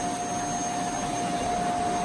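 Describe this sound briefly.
Stick vacuum cleaner running steadily over a carpet, sucking up the baking soda sprinkled on it.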